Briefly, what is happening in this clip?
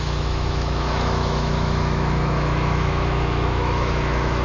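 Fire hose stream spraying water into a burning skid steer's engine compartment, a steady hiss over the even drone of an engine running at constant speed.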